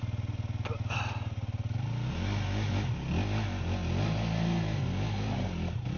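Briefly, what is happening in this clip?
Dirt bike engines idling steadily.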